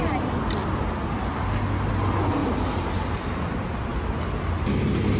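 Street traffic noise with a motor vehicle engine running close by, its low rumble growing louder about five seconds in.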